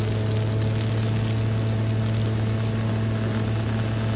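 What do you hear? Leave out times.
X-Air microlight's engine and propeller at full takeoff power.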